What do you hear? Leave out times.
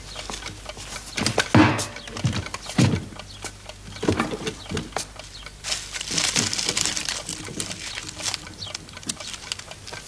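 A clock ticking steadily in a quiet room. Over it come a few sharp knocks.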